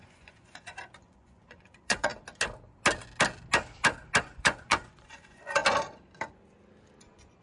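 Claw hammer striking about ten quick blows at around three a second, into the gap beside a tile roof bracket, followed by a short clatter.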